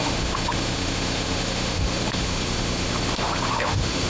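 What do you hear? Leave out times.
Water trickling and dripping from kayak paddle blades, with small scattered splashes as an inflatable kayak is paddled along a slow river, over a steady low hum.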